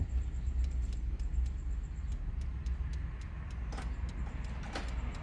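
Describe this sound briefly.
Light, irregular clicks, many in quick runs, typical of a Mercedes rotary infotainment controller being turned through its detents to scroll the CarPlay screens. Under them runs the low, steady rumble of the G-class idling, heard from inside the cabin.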